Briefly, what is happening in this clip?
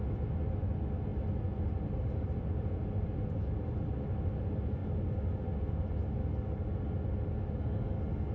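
Jet airliner's engines at climb power just after takeoff, heard from inside the cabin as a steady, loud rumble mixed with airflow noise, with a few steady hums on top.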